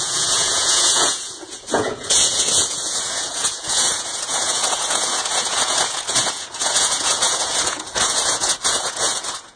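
Sheet of aluminium foil crinkling and crackling loudly as it is folded and pressed down by hand, in dense bursts with a short pause about one and a half seconds in.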